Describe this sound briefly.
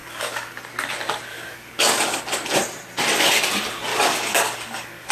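Fishing-lure packages being handled and shuffled.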